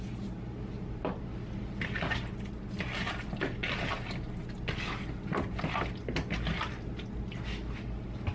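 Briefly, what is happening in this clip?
Hands tossing raw, seasoned chicken wings in a plastic bowl: irregular wet slapping and squishing.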